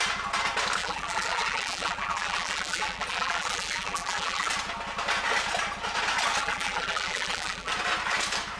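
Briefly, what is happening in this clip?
Aluminum can crusher running: a steady low hum under a rapid, continuous clatter of aluminum cans being fed through, crushed and dropping into the catch box.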